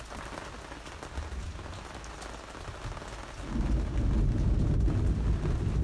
Soundscapes > Nature
Heavy Rain and Thunder
Heavy rain with a peal of thunder
Rain, storm, thunder, weather